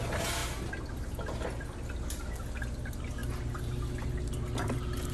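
Chicken thighs crackling and sizzling in a hot air fryer basket as they are turned over, a patter of small pops and clicks over a steady low hum. A brief noisy rush comes a little under half a second in.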